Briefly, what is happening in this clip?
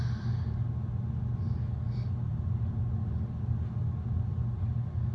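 A steady low background hum.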